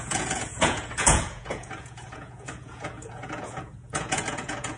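Food cooking in a frying pan, a steady crackle of small sizzling pops, with two sharp knocks about a second in.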